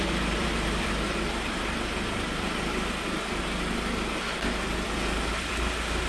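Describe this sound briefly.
Steady low rumble of motor vehicle engine noise.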